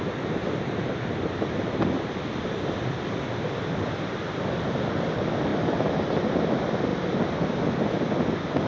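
Surf breaking and washing up a flat sandy beach, mixed with wind buffeting the microphone: a steady rushing noise without pauses.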